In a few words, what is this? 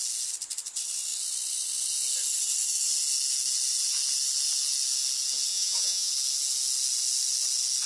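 rattlesnake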